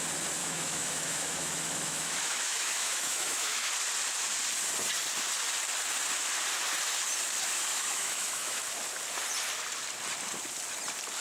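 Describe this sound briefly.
Wind and waves around a boat on open water, over a steady low boat-engine hum.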